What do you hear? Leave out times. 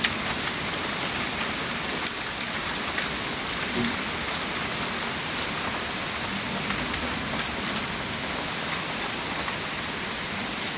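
Sleet (ice pellets) falling steadily on a wooden deck and railing: a dense hiss of fine ticks with a few sharper clicks.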